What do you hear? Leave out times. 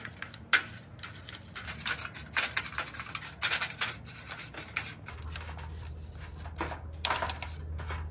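Toothbrush scrubbing a plastic power-drill housing in a tray of water, with splashing, pouring and dripping water and irregular clicks and knocks of the part being handled.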